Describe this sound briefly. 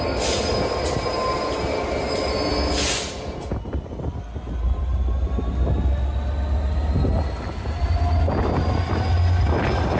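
Colas Rail Freight Class 67 diesel locomotive, with its two-stroke V12 engine, approaching along the platform and rolling slowly past.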